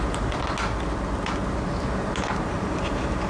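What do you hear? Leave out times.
Small sharp clicks and taps of a lens being handled and fitted onto a Canon EOS M50 mirrorless camera body, coming at irregular intervals. A steady low hum runs underneath.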